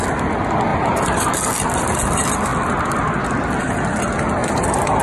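Steady outdoor background noise, a low rumble with hiss, and a few faint light ticks.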